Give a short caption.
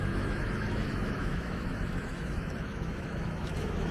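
Street traffic.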